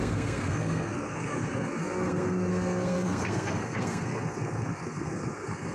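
JCB 3DX backhoe loader's diesel engine running steadily while the front loader bucket is raised on its hydraulics. Two sharp knocks come about half a second apart near the middle.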